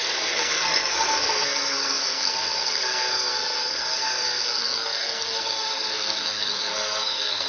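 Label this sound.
angle grinder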